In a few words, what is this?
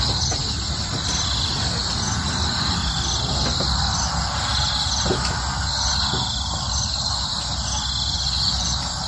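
insects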